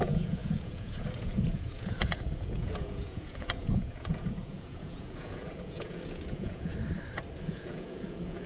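Wind buffeting the microphone of a camera riding along on a moving bicycle: a steady low rumbling rush. A few sharp clicks or knocks come through it now and then, about five in all.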